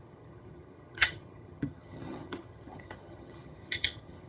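An old hot glue gun's trigger clicking as glue is squeezed out: one loud sharp click about a second in, a fainter one shortly after, and a quick pair of clicks near the end.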